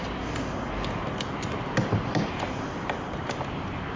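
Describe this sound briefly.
Small clicks and taps of plastic wire-harness connectors and cables being handled and plugged in on an LCD monitor's power supply board.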